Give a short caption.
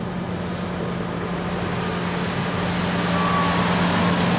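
Komatsu HD785-7 haul truck's twelve-cylinder diesel engine running as the loaded truck drives past, growing louder as it approaches.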